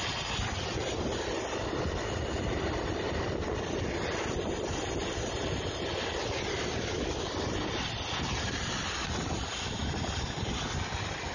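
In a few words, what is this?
brazing torch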